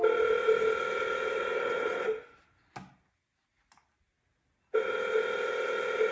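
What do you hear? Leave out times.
Telephone ringback tone from an outgoing call placed with a computer auto dialer.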